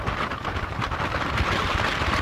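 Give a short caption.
Steady wind rush over the microphone of a motorcycle riding at road speed, with the bike's engine and road noise underneath.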